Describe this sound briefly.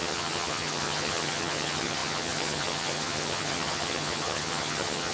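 Waterfall splashing down over rocks in several small cascades.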